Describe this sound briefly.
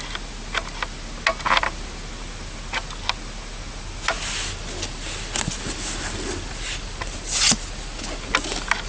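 Trading cards being handled on a table: scattered sharp clicks and taps, with a couple of brief swishes.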